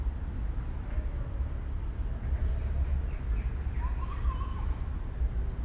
Panevėžys, Lithuania, under the bridge
Standing under the bridge
Panevėžio apskritis, Lietuva